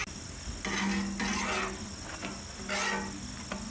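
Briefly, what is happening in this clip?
Chapatis being slid and flipped by hand on a large griddle.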